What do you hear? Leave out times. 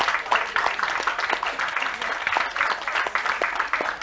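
Audience applauding a live jazz performance.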